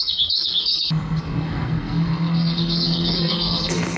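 A songbird singing rapid runs of high chirps in two phrases, the second starting a little past halfway. About a second in, a steady low hum starts underneath and carries on.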